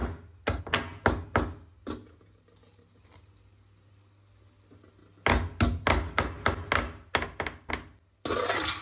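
Stone pestle pounding ginger and garlic in a small stone mortar, a run of sharp thuds at about three a second. The strokes stop for about three seconds, start again for another run of thuds, and end with a second of rougher noise.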